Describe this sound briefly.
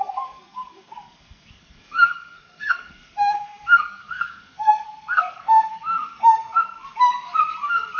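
Gibbons calling.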